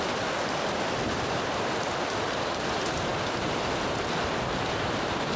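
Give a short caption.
Steady rushing of wind through a smoky conifer forest.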